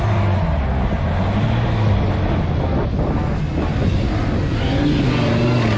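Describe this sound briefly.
Off-road 4x4 engine running at a steady speed.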